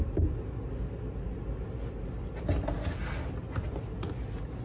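Cardboard retail box of a phone gimbal knocked down on a tabletop, two quick knocks right at the start, then a soft rustle and scrape of the box being picked up and handled.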